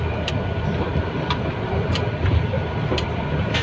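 Truck's diesel engine running low, heard inside the cab while it rolls slowly, with sharp clicks and rattles every half second to a second and a short hiss near the end.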